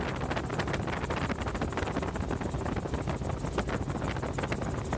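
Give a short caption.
Helicopter in flight heard from inside the cabin with the doors off: a loud, steady drone of rotor and engine mixed with rushing wind.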